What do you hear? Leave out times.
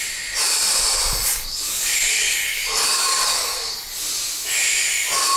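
People doing deep, fast rhythmic breathwork breathing, the power-breathing phase of a breath-hold round.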